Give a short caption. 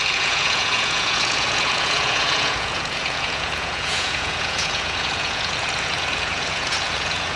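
Steam donkey engine hauling a log up on its rigging.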